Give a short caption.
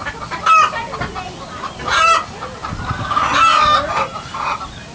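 Chickens calling in a coop.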